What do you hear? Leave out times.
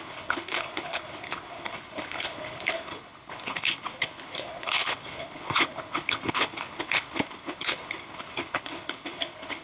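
Chewing and crunching of a breaded, deep-fried chicken cutlet with a soft molten filling.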